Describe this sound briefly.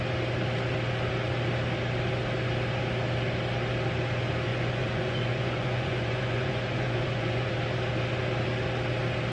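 An electric fan running with a steady hum, a low drone under an even whirr.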